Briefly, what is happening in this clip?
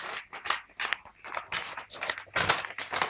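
Paper gift bag rustling and crinkling in irregular bursts as cats paw at it and push their heads inside.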